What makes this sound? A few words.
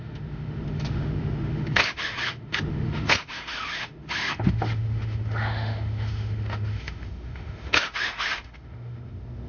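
impact driver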